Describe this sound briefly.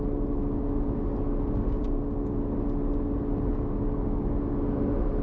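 Ferrari 458 Spider's 4.5-litre V8 engine and exhaust running at steady revs at highway speed, over road and wind noise.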